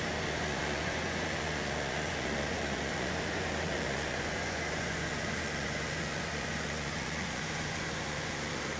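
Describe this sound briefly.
Cessna 152's four-cylinder piston engine and propeller droning steadily in flight, heard inside the cabin with a constant rush of airflow noise.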